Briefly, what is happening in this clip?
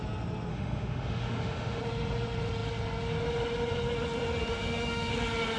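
Pro Boat StealthWake 23 RC deep-V boat's brushed electric motor and propeller running on a 2S LiPo, a steady high whine.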